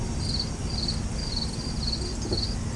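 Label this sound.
insect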